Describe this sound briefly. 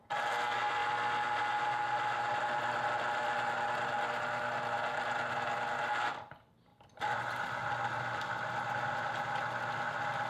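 Cuisinart Pulp Control citrus juicer's electric motor spinning the reamer as lemons are pressed down on it, a steady hum.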